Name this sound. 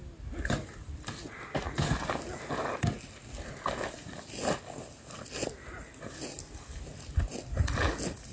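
mattock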